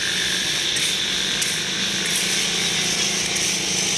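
Peanuts in the shell being stirred through hot salt in a large iron karahi, a steady dry rattling and scraping of shells, salt and metal scoop against the pan as they roast.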